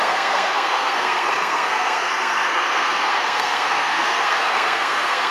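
Steady rushing roar of motorway traffic, an even noise with no distinct events.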